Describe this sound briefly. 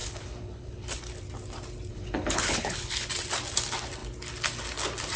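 Packaging being handled.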